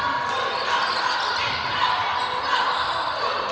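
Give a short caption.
Basketball game on a hardwood gym court: the ball dribbling and players' shoes on the floor, with spectators' voices in the hall.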